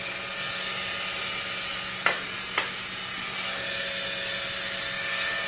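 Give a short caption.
Water running into a bathtub: a steady hiss, with a few light clicks over it.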